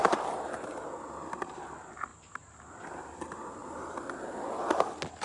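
Skateboard rolling on concrete ramps: a sharp clack at the start, then wheel roar that fades off and swells again as the board comes back, with a run of clacks from the board near the end.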